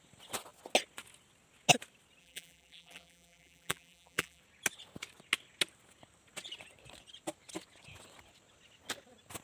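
A blade chopping into a fallen green neem branch: sharp, irregular strikes, roughly two a second, the loudest about one and a half seconds in.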